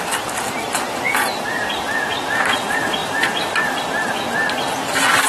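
Small metal snap-fastener parts clicking lightly as they are picked up and set down on a wooden tabletop, with a longer stretch of hand-and-sleeve rustling about five seconds in. A bird calls in the background with a run of short, evenly spaced chirps, about three a second, lasting about three seconds.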